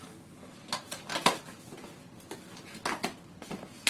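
A doll being handled in its cardboard box: a string of short clicks, scrapes and rustles of packaging, loudest about one and a half seconds in and again near the end.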